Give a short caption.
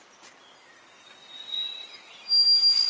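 Songbirds singing outdoors.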